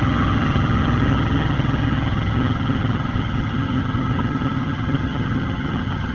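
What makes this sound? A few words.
motorcycle engine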